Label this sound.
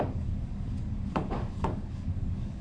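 knife chopping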